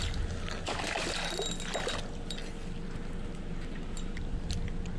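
Short clicks and rustles of a fish being handled, then a small splash as the fish is tossed back into the water.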